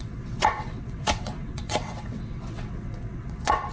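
Chef's knife chopping green onions on a wooden cutting board: four sharp knocks of the blade on the board at a slow, uneven pace, the loudest about half a second in and near the end.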